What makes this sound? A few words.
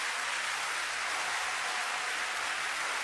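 applause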